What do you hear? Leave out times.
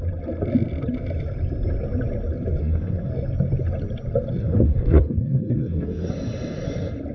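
Underwater noise heard through a GoPro's waterproof housing.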